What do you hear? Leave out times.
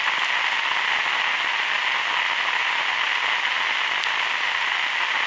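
Steady hiss of a trail camera's audio.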